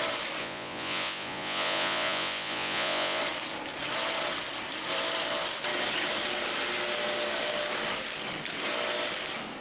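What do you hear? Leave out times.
Hand-held air-powered rotary tool cutting and grinding away rubber around a damaged area of a large off-the-road tyre, opening the injury out to prepare it for a vulcanized repair. It gives a steady whine with a rhythmic pulsing as it bites.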